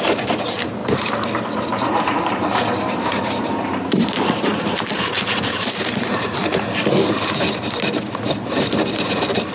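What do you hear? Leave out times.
Dark wood stain being rubbed onto a wooden frame by hand: soft, irregular scratching and rubbing, with a few light knocks as the frame is moved about.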